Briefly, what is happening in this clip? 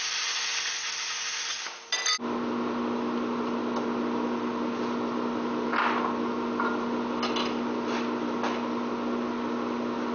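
Angle grinder with a cutoff wheel running.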